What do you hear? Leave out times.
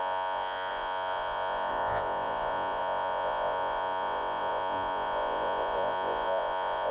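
Drone's electric motors and propellers running with a steady, unchanging whine of several tones, heard close up from the drone's own camera.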